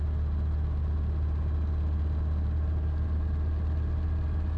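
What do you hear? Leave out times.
Rotax 912ULS flat-four engine of a Zenith STOL CH 701 light aircraft running at low power as the plane taxis, a steady low drone with the propeller turning.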